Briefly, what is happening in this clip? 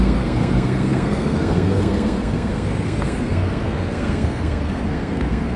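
City street traffic noise: a steady rumble of passing vehicles' engines and tyres.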